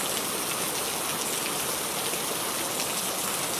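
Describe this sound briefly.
Heavy rain falling steadily on open water and grass, an even hiss.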